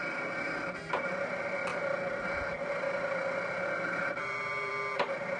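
A US Cutter SC vinyl cutter is cutting at a reduced speed of 400 mm/s, its stepper motors whining steadily as the carriage and rollers move. There are a few sharp clicks, and a little past the middle the whine changes to a different, several-toned pitch for about a second.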